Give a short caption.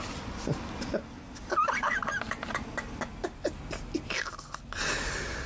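A man laughing in disbelief.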